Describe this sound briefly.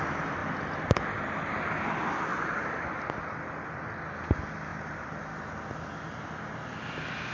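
Heavily loaded diesel trucks driving past on a road, their engines running steadily and the sound swelling as each one goes by.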